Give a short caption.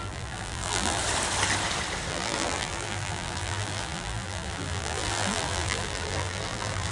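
Sea waves washing over a rocky shore, swelling and easing in several surges, over a steady low wind rumble.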